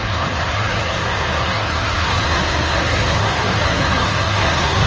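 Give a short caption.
Engine of a heavy pickup-based camper truck running as it drives through snow: a steady low drone that grows louder as the truck comes closer.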